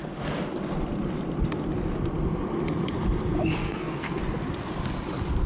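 Steady wind and surf noise, with jacket fabric brushing over the body-worn camera's microphone and a few light clicks and knocks between about one and a half and three and a half seconds in.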